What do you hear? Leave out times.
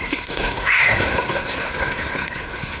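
House crows cawing.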